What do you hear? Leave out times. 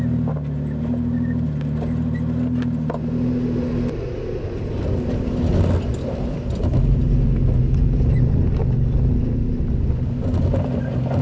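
2020 Toyota 4Runner TRD Pro's 4.0-litre V6 running at low revs as it crawls up a rocky dirt track, with scattered clicks and crunches of stones under the tyres.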